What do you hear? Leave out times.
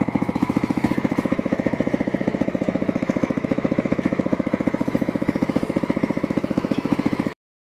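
Walk-behind tractor's engine running steadily with a fast even pulse while it drags spiked rotary weeders.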